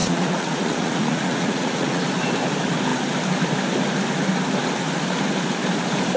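Steady, even hiss of a shallow trout stream's running water.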